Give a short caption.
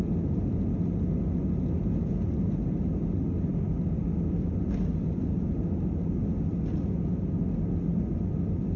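Airliner cabin noise by a window seat over the wing: a steady rumble of the jet engines and the aircraft rolling along the runway.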